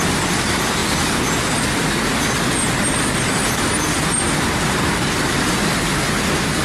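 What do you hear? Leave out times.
Tortilla production line machinery running: a steady whir and hum from the conveyor drives, unchanging throughout.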